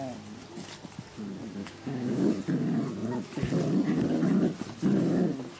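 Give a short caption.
Two puppies growling as they play tug-of-war with a cloth.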